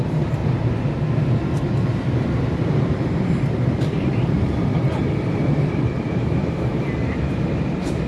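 London Underground Jubilee line 1996-stock trains: a steady low rumble as a train pulls out of the far platform. A faint rising motor whine comes in from about four seconds in.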